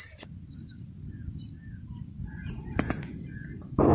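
Crickets trilling in a steady high-pitched drone, with faint scattered chirps over a low rustle. A single click comes about three seconds in, and a sudden loud burst of noise near the end fades away.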